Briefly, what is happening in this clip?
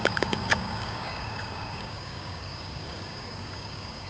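Night insects, crickets or katydids, keep up a steady high-pitched chorus.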